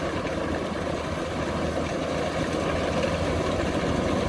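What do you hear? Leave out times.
Kubota combine harvester's diesel engine running steadily as the machine works through flattened, waterlogged rice.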